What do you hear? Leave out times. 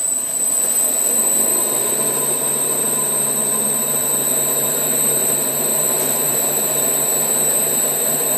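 Rivett 608 lathe started up.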